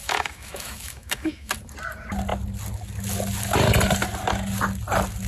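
Stihl chainsaw's starter cord pulled once, a loud short rasp about three and a half seconds in, after a few sharp handling clicks; a low steady hum runs underneath from about halfway through, with faint poultry calls.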